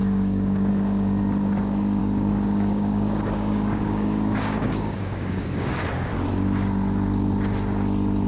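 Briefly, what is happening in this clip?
CF Moto 450L ATV's single-cylinder four-stroke engine running while riding.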